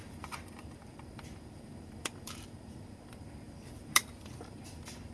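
Flush side cutters snipping the excess leads of LEDs on a circuit board: two sharp snips about two seconds apart, the second louder, with small handling ticks between.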